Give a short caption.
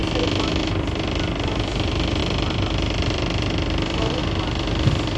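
Inside a Scania N230UD ADL Enviro 400 double-decker bus on the move: a steady drone of its diesel engine with road noise.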